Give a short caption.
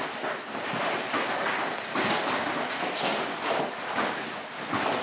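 Hail and heavy rain pelting the window glass: a dense, continuous clatter of hailstone hits over the rush of the downpour.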